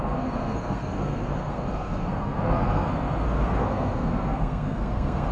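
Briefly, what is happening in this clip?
Polybahn cable funicular car climbing on its rails, heard as a steady low rumble of wheels and running gear.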